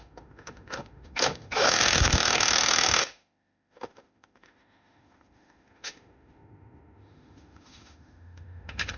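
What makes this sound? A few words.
impact wrench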